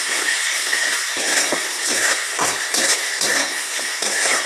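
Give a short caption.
Onions and ginger-garlic paste sizzling in hot mustard oil in an aluminium kadai.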